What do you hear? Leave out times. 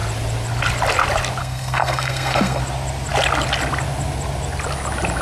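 Legs wading through shallow water: irregular sloshing and splashing as the feet and hands move about.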